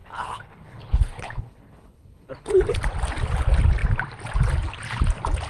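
Seawater sloshing and splashing close around the microphone of a person wading chest-deep in the sea. It is faint at first and turns loud and continuous a little under two and a half seconds in.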